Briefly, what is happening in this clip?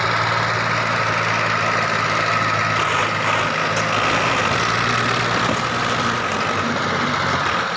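Farm tractors' diesel engines working under load as one tractor tows the other out of soft dirt on a chain.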